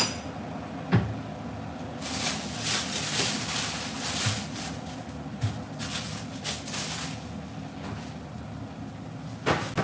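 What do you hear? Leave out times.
Curry chicken simmering in a lidded pot on the stove: sizzling and bubbling that comes and goes over a steady low hum, with a few sharp knocks of kitchenware.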